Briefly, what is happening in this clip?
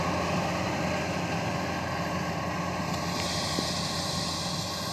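Kubota DC-93 rice combine harvester's diesel engine and threshing machinery running steadily as it cuts standing rice, fading as it drives away.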